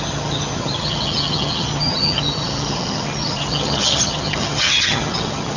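Small birds twittering and chirping in the background over a steady low outdoor rumble. A run of thin, high twittering notes comes in the first half, and two louder brief sounds come about two-thirds of the way through.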